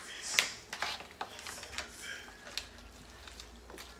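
Kitchen tongs tossing spaghetti with crab and prawns in a large stainless steel pan: irregular clicks and knocks against the pan, the loudest about half a second in, thinning out toward the end.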